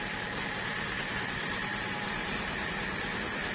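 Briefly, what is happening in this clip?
Band sawmill blade cutting lengthwise through a teak block: a steady hiss of sawing with a high, even whine.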